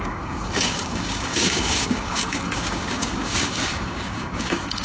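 A plastic-wrapped tabletop smoker being handled and packed into its cardboard box: a sharp knock about one and a half seconds in, another near the end, and smaller clicks and handling noise between.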